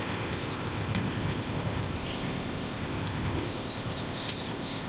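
Outdoor background noise with a steady low hum and faint bird chirps, broken by two sharp little clicks, one about a second in and one near the end.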